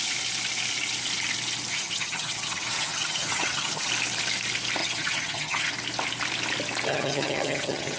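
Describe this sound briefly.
Two turmeric-coated fish laid into hot oil in a stainless steel frying pan.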